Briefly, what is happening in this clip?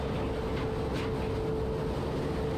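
New Holland CR9060 combine running while harvesting corn, heard from inside the cab: a steady mechanical drone.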